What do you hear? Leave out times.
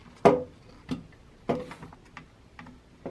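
Irregular small clicks and taps of pressed-steel toy truck parts being handled and fitted together, the painted cab and axle knocking against the metal chassis and the wooden bench, with a few sharper knocks.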